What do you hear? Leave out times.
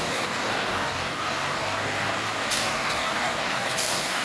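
Diesel engines of heavy trucks pulling away and driving past.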